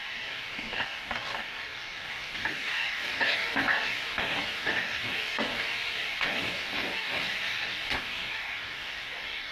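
Masala sizzling steadily in hot oil in a metal kadhai while a steel ladle stirs it, scraping and knocking against the pan in quick clicks. The clicks come thickest in the middle and stop shortly before the end, leaving only the sizzle.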